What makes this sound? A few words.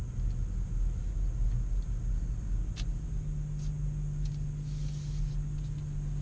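car engine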